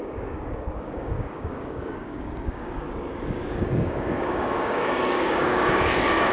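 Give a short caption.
A pair of BAC Strikemaster jets, each with a Rolls-Royce Viper turbojet, running in a steady jet roar.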